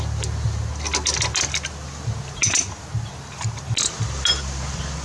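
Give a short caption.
Socket ratchet clicking in short runs as a nut on a car's front strut is turned.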